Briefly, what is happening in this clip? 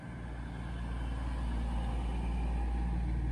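East Midlands Railway Class 222 Meridian diesel multiple unit approaching and running along the platform.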